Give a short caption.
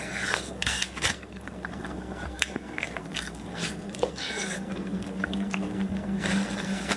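Close-miked eating: chewing and wet mouth sounds with many short crisp clicks, over a steady low hum.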